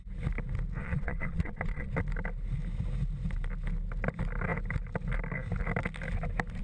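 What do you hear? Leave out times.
Wind buffeting a rig-mounted camera's microphone over the rush and splash of water under a moving windsurf board, with frequent sharp taps and knocks throughout.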